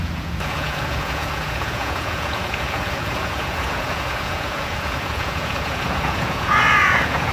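Steady running brook water, with one loud crow caw near the end.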